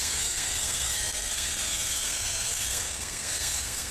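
Raw potato being sliced thin on a boti, a fixed upright kitchen blade: a steady high scraping hiss as the potato is drawn through the blade.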